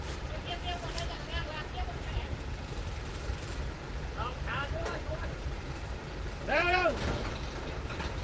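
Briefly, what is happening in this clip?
Heavy truck engine idling steadily with a low rumble. Men's voices call out briefly several times over it.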